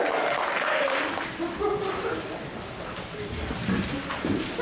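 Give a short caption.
The last sung note of a choral number falls and ends.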